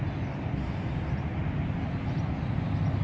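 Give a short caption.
A car running along a road: a steady low rumble of engine and tyre noise under a broad, even hiss.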